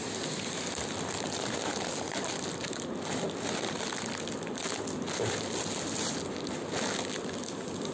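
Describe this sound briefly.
Pink foil party balloon being pressed flat by hand, its film crinkling and crackling in scattered bursts, while air hisses out through a pen refill pushed into its valve.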